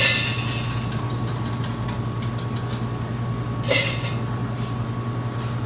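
Clinks, clicks and short clatters of café ware being handled at an espresso machine while a mocha is made, over a steady low electrical hum.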